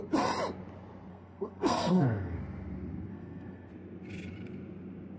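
A man sneezes twice, about a second and a half apart. Each sneeze has a short voiced intake followed by a loud explosive burst.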